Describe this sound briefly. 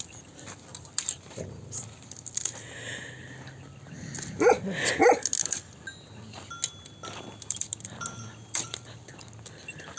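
Intermittent light clinks and short ringing tones, like small bells.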